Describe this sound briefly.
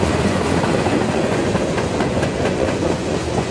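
CSX mixed freight train's boxcars and coil cars rolling past, a steady rumble of steel wheels on rail with clickety-clack over the joints.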